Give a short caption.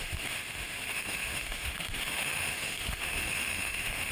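A wheeled summer bobsled running down a concrete bob track, its wheels making a steady rolling rush and rattle, with scattered sharp knocks as it jolts through the curves.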